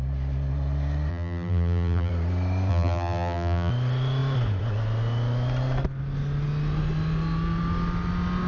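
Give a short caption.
Kawasaki Z900's inline-four engine pulling away and accelerating through the gears.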